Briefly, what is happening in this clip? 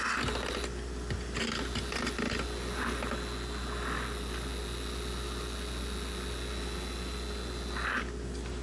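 Handheld battery milk frother whirring quietly in a mug of coffee with creamer.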